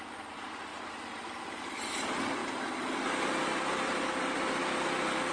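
Norwood portable band sawmill running, its engine and band blade sawing through a large log. The sound grows louder about two to three seconds in as the blade cuts into the wood, then holds steady with a constant tone over the engine noise.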